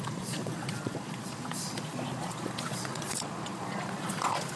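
Cavalier King Charles Spaniel puppy eating, heard faintly as soft chewing. A sharp double click comes a little past three seconds in, and a few softer clicks follow near the end.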